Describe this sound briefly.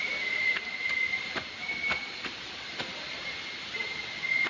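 A steady high-pitched whine that wavers slightly in pitch, with a few soft knocks scattered through it.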